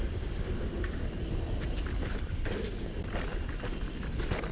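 Mountain bike riding fast down a dirt singletrack: a steady low rumble of tyre and wind noise on the bike-mounted microphone, with the bike clattering and rattling over bumps several times.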